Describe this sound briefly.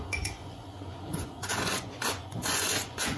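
Table knife spreading butter over toasted sandwich bread: a quick, uneven run of short scraping strokes across the crust.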